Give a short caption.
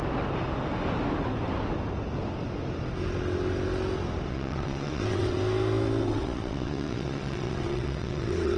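Dirt bike engine running while riding.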